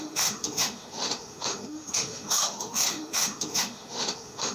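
Close-up chewing of crispy egg chicharon chips: a run of sharp crunches, about two or three a second.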